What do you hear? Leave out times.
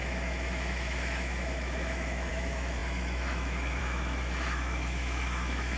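Compact soil vacuum excavator running steadily with a loud low hum, air rushing into the rigid suction pipe as loose soil is sucked out of a hole around tree roots.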